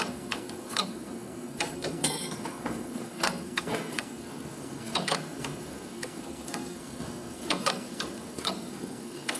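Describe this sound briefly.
AIM 3D CNC wire bender working a steel rod: a steady machine hum with frequent sharp clacks and knocks as the bending head and clamps move and bend the wire.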